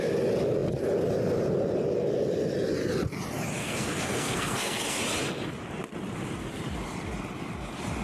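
A bank of anar fountain fireworks spraying with a loud, rushing hiss. About three seconds in the sound changes abruptly to a brighter, higher hiss, which eases off about two seconds later.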